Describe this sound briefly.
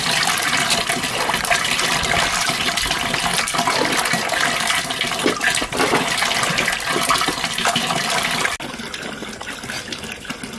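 Water running and splashing steadily.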